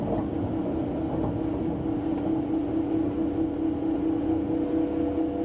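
Running noise of a 285-series electric sleeper train heard from inside a passenger compartment: a steady low rumble with an even, unchanging hum over it.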